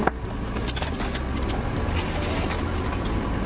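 A knife clicking and scraping against a plastic cutting board and a ceramic bowl as chopped tomatoes are pushed off the board. Under it runs a steady low rumble, which is the loudest sound throughout.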